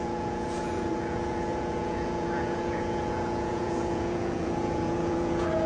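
R46 subway train standing at the platform with its doors open, giving off a steady electrical hum. Near the end, a brighter tone begins: the start of the door-closing chime.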